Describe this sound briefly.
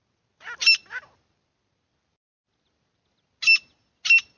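Grey francolin calling.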